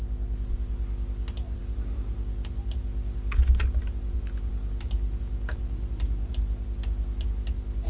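Scattered clicks of a computer keyboard and mouse, a dozen or so at uneven intervals, with a louder knock about three and a half seconds in. A steady low electrical hum runs underneath.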